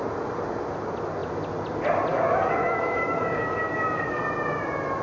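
Red wolf howling: one long howl begins suddenly about two seconds in and slides slowly down in pitch before fading near the end, over a steady background hiss.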